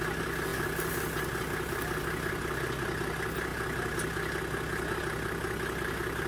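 A vehicle engine running steadily at a constant, idle-like speed, with an even hum that does not change.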